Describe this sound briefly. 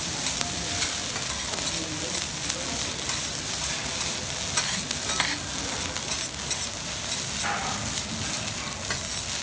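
Egg garlic rice sizzling on a teppanyaki steel griddle while two steel spatulas stir, chop and scrape it across the hot plate.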